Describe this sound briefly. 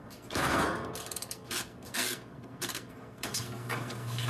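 Top-loading washing machine being set going.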